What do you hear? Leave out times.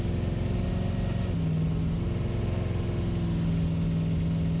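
Chevy S10's 400 small-block V8 with long-tube headers, heard from inside the cab while driving.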